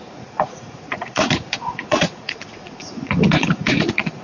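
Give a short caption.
Computer keyboard typing: faint, irregular keystrokes in short runs with pauses between them.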